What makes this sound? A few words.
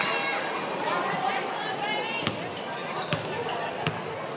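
basketball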